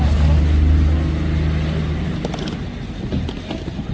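Low, steady engine rumble that fades away about two seconds in.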